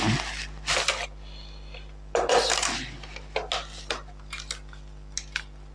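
Clear plastic rolling ruler with a protractor being laid on drawing paper and moved across the sheet. It starts with a brushing rustle, then come a couple of light knocks, a louder clatter about two seconds in, and a run of small sharp ticks.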